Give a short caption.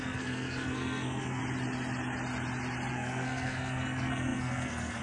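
Tracked excavator's diesel engine running steadily.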